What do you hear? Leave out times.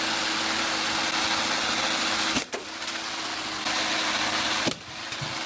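Gas lawn mower engine running steadily at speed, tipped up with its blade spinning, under a dense hiss as thrown spray paint cans are shredded by the blade. The sound breaks off and starts again abruptly a few times.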